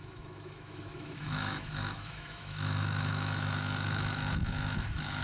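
LG front-loading washing machine's drain pump running dry, sucking air once the drum has emptied. About three seconds in it grows louder into a steady buzzing hum with a thin whine, setting the plastic front panel vibrating.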